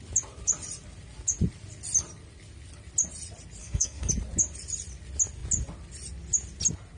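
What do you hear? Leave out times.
Olive-backed sunbird giving a string of short, sharp, very high chirps at an irregular pace. A few soft thumps come as it hops and flutters on the cage perches.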